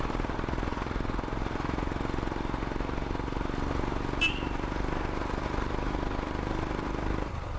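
Motorcycle engine running steadily under way, mixed with road and wind noise on the bike-mounted camera's microphone. The engine note eases off near the end.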